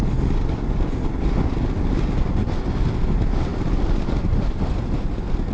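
A motorcycle riding along, heard from the rider's own camera: a steady low rumble of engine, road and wind noise.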